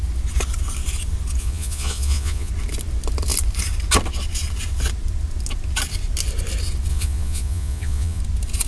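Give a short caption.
Close-up handling of 3D puzzle pieces: irregular small clicks, taps and scrapes scattered throughout, over a steady low hum.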